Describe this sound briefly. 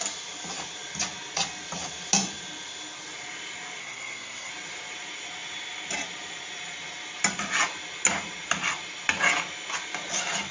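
Spoon stirring semolina as it roasts in ghee in a non-stick frying pan: irregular scrapes and clicks against the pan over a faint steady sizzle.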